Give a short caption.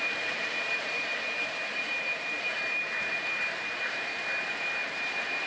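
O gauge model freight trains running on three-rail track: a steady rumble and whine of wheels and motors.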